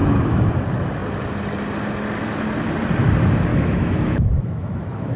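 Engine drone with a faint tone that rises and falls, under wind rumbling on the microphone; the higher hiss drops away suddenly about four and a half seconds in.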